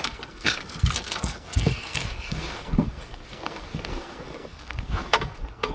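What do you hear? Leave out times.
Scattered knocks and clicks of rod, reel and boots on a bass boat's deck while a hooked bass is being played.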